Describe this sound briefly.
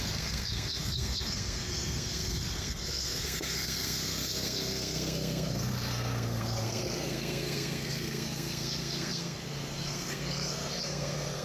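Road traffic passing close by, engines and tyres swelling and fading as vehicles go past, with small birds chirping.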